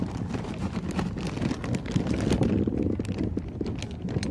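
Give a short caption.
Rustling handling noise and wind on a phone microphone carried at a walk, with many irregular small clicks and scuffs over a low steady hum.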